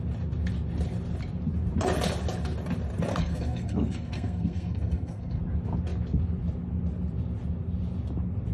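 Soft rustling and scuffling as a dachshund puppy burrows into a thick knit blanket on carpet, with louder rustles about two and three and a half seconds in, over a steady low hum.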